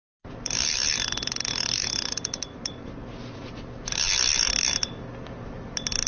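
A fishing reel's ratchet clicking rapidly in three runs of fast clicks with short pauses between. The first run slows into separate clicks as it stops.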